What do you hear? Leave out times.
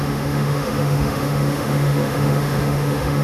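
A motorboat's engine running steadily under way: an even, pitched hum with wind and water noise.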